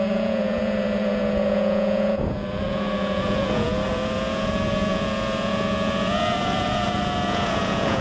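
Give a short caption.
FPV racing-quadcopter motors and propellers whining steadily, the pitch wavering up and down with throttle, over a rush of wind noise.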